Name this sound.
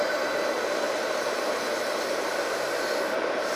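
dust extractor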